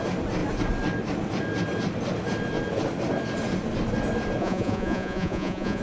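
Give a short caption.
Passenger coaches of a steam-hauled train rolling past directly below, with a steady rumble of wheels on the rails and a running clickety-clack.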